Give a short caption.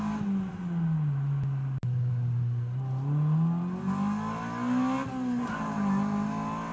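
1999 Honda Civic Si's B16A2 1.6-litre DOHC VTEC four-cylinder, with a Spec D cat-back exhaust and AEM cold air intake, heard from inside the cabin as the car accelerates hard.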